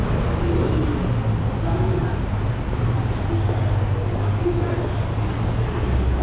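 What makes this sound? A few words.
metro train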